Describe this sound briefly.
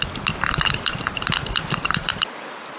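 Close-miked fingers scratching and rubbing in quick crackly strokes, the sound of an ASMR hand massage.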